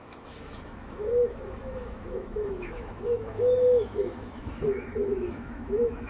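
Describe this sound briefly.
A dove cooing over and over: a series of low, soft coos, mostly short.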